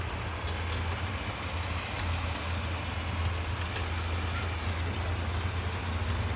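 Farm tractor engine idling steadily.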